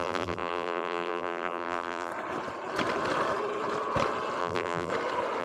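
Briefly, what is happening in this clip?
Sur-Ron X electric dirt bike riding along a dirt trail: a steady motor and drivetrain whine that rises and falls with speed, with tyre noise and scattered knocks and rattles from bumps.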